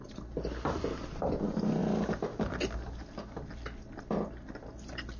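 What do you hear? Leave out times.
Close-up chewing of spaghetti and meatballs made with stink bugs, small crunches and clicks from the mouth.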